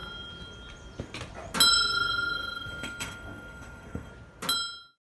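Bell on a large Tibetan Buddhist prayer wheel, struck once each turn as the wheel spins: a bright ring that fades slowly, struck again about one and a half seconds in and once more near the end, with faint knocks between. The sound cuts off suddenly just after the last strike.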